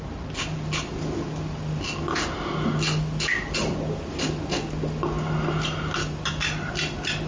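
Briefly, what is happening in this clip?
Wilkinson Sword TTO double-edge safety razor with a Dorco Titan blade scraping through lathered stubble under the nose.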